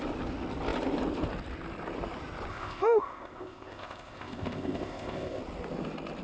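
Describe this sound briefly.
Mountain bike riding along a dirt trail: wind buffeting the microphone over rolling tyre and trail noise.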